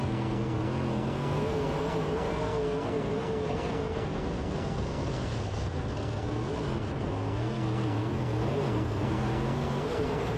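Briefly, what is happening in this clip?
Dirt late model race car's V8 engine at racing speed, heard from inside the cockpit. Its pitch climbs and falls again and again as the throttle is opened and lifted lap after lap.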